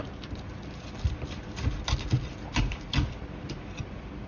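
Short deba-style kitchen knife pushed along a fish's backbone, its blade clicking over the bones one after another in a run of irregular clicks and knocks, the loudest a little after two and a half seconds in. The clicking is the sign that the blade is running right against the bone.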